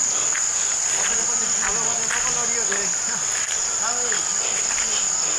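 A steady, unbroken high-pitched insect drone, with faint voices talking in the distance and scattered clicks of footsteps on a stony path.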